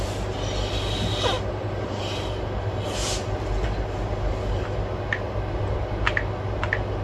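Steady low hum with a few soft rustles, then a run of short, sharp clicks in the second half as fingertips tap the passcode keypad on the iPad's freshly fitted replacement digitizer, testing that the touch works.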